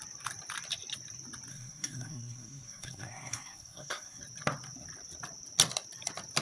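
Small clicks and scrapes of a screwdriver tip on the metal terminal screws of a plastic bayonet lamp holder as the wires are screwed in, coming thicker near the end, over a faint steady high whine.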